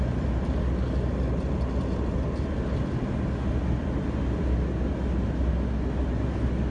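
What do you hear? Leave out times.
Steady, loud engine-room machinery noise from a ship's MAN ME-GI two-stroke dual-fuel main engine and surrounding machinery running, a continuous deep hum under an even roar with no change.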